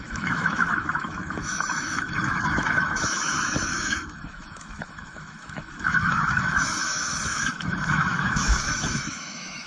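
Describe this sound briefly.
Scuba diver's regulator breathing.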